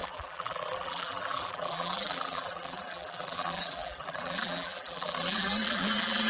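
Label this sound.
dirt bike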